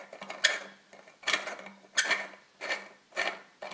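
A light bulb's metal screw base grating in a lamp socket as it is twisted in by hand, about seven short scraping strokes roughly one every half second, each a turn of the bulb.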